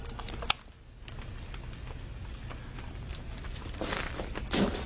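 Icy precipitation and drips ticking and pattering on ice-coated surfaces, in scattered light clicks. A louder crunch comes near the end.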